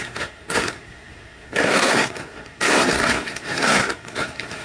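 Plastic K'nex rods and connectors clicking and rattling as they are handled and fitted together, in several short spells, the loudest about two seconds in.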